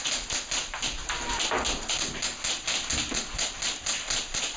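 Airsoft guns firing: a rapid, irregular stream of sharp clicks and snaps, several a second.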